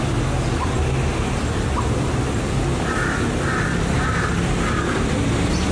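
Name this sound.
crow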